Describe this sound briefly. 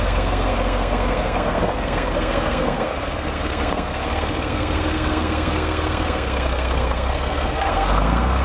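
John Deere 4020's six-cylinder diesel engine running steadily as the tractor drives about.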